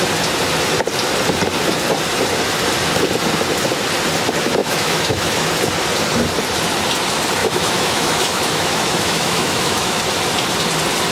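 Loud, steady rushing hiss, with a few faint clicks as the puddle light and its wires are worked into the bottom of the car door panel.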